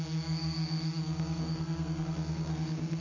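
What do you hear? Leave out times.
Quadcopter's brushless motors and propellers running at a hover, a steady hum with a high whine above it and a fast, even pulsing in level, heard close up through the camera mounted on the craft.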